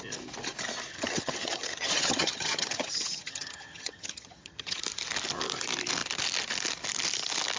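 Crinkling and tearing of a Mystery Minis blind-box package being opened by hand: a black foil bag and its packaging handled. The sound eases off about three and a half seconds in, then the crinkling turns dense for the last three seconds.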